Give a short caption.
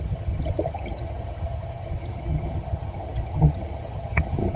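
Underwater sound through a GoPro's waterproof housing: a muffled low rumble of water against the case with a steady hum and scattered soft knocks and clicks.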